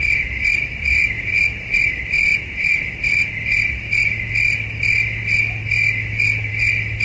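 Crickets chirping in a steady, even rhythm, about two or three chirps a second.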